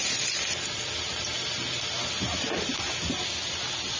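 Chopped garlic and onion sizzling in hot oil in a frying pan. The loud sizzle drops off abruptly under a second in, leaving a faint hiss with a couple of light clicks.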